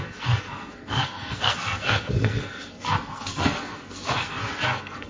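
A French bulldog at play with a rope toy, making short, irregular breathing and mouth noises.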